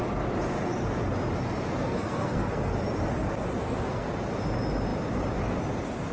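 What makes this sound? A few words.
road traffic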